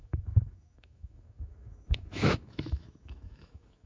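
Irregular low thumps and clicks, with a short loud rustle about two and a half seconds in.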